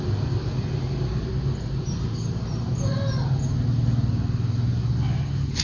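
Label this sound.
engine rumble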